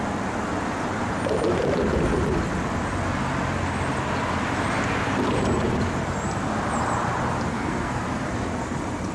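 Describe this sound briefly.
Vehicle noise.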